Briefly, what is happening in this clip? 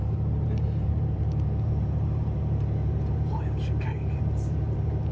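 Steady low drone of a coach bus's engine and road noise heard from inside the passenger cabin, unchanging throughout, with voices talking quietly over it.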